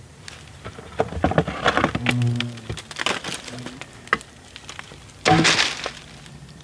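Handling noise as someone shifts gear about inside a cramped rock hollow: scrapes, rustles and a string of knocks, with one sharp, loudest knock about five seconds in.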